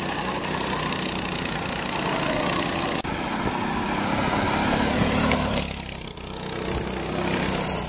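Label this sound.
go-kart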